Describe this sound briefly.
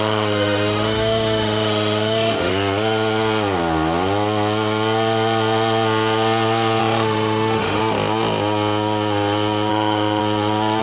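Old Stihl 090, a large two-stroke chainsaw, running at full throttle while cutting through a bundle of firewood logs. Its note dips sharply several times as the chain bogs down in the wood.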